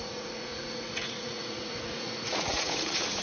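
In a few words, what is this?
vacuum cleaner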